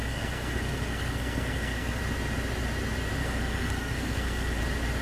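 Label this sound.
truck engine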